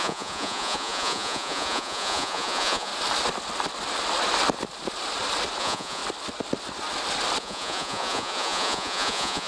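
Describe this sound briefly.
Wind rushing past an open car window and buffeting the camera microphone, over the road noise of the moving vehicle.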